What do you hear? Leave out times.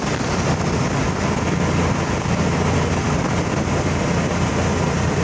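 Open golf cart driving along a paved street: a steady low motor hum with tyre and road noise and wind rushing past.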